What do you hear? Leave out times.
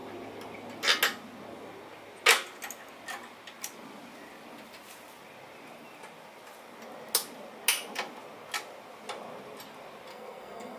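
Metal clinks and taps of a hand tool working at the rusted rear brake arm linkage of a 1969 Honda CT70, with some scraping between strokes. Scattered single clanks.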